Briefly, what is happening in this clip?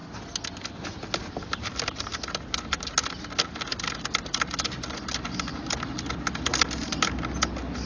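Irregular metallic clicks, taps and scrapes of a nut driver turning a bolt in a car's dashboard frame.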